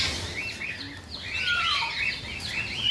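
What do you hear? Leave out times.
Several birds chirping and calling in a busy chorus of short repeated chirps.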